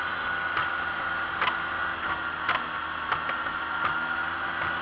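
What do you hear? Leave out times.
Antique farm tractor engine running steadily under way on the road.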